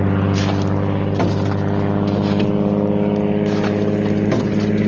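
Piston engine of a floatplane droning steadily at cruise power, a low even hum that holds its pitch.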